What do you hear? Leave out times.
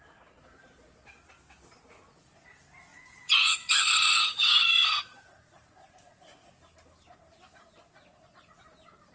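Roosters crowing.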